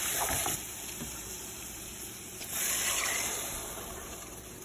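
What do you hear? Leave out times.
Shrimp and spice masala sizzling in hot oil in a metal pot as a little water is added and stirred in with a wooden spoon, with a few scrapes of the spoon.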